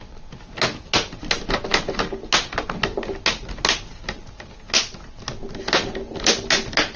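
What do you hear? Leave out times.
A Dell Inspiron 15 5570 laptop's plastic screen bezel being pressed back onto the lid by hand, its clips snapping into place in a long run of sharp, irregular clicks.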